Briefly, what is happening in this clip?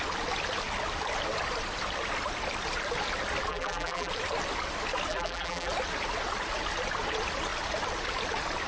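A stream of water flowing with a steady, continuous rushing and babbling that does not let up.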